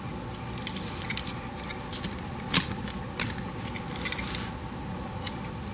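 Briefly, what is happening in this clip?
A plastic wiring-harness connector clicking and rattling in the hands as its wire terminals are pushed and worked loose. The clicks are small and scattered.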